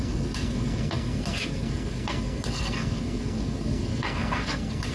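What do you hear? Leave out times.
Prawns, onion and garlic sizzling in butter in a nonstick frying pan over high heat. A fork stirs them throughout, clicking and scraping against the pan at irregular moments.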